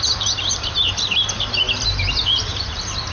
early morning, Co. Clare, Ireland
(sort of) morning chorus, wandering in a field